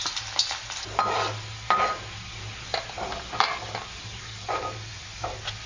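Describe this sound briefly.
Sliced garlic sizzling in hot oil in a pan.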